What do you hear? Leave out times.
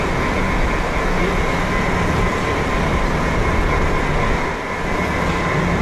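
Steady mechanical drone of the large barn circulation fans running, with a constant hum.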